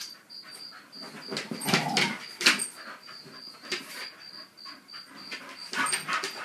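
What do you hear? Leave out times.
Dogs play-fighting on a dog bed.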